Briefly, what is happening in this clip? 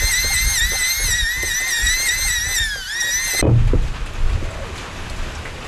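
Electric hand planer running with a high whine that sags in pitch again and again as the blades bite into a log.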